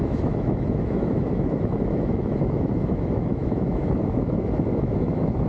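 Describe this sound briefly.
Triumph Tiger motorcycle cruising at a steady pace: a continuous rumble of engine, road and wind noise on the bike's microphone, with a faint steady high whistle above it.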